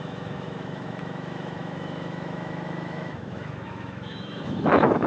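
Motorcycle engine running steadily at road speed, its note falling away about three seconds in. A louder, irregular burst of sound comes in near the end.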